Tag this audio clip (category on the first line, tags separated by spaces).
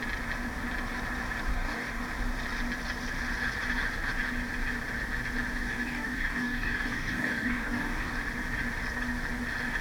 Soundscapes > Nature
soundscape phenological-recording modified-soundscape field-recording alice-holt-forest data-to-sound natural-soundscape nature Dendrophone artistic-intervention weather-data sound-installation raspberry-pi